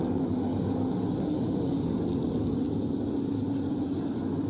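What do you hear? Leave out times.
A pack of Modified race cars' V8 engines running steadily as the field circles the oval.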